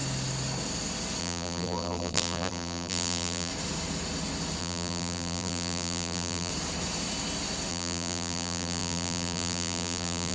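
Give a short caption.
Laser cutting machine cutting clear acrylic: a steady hiss of assist air at the cutting nozzle over the machine's running noise.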